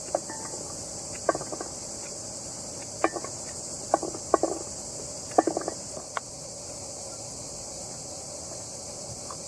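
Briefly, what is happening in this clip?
Steady high-pitched chirring of insects.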